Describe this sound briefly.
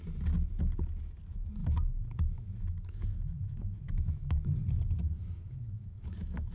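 Small metal clicks and scrapes of old outlet mounting screws being worked out of a plastic electrical box by hand, scattered irregularly over a steady low rumble.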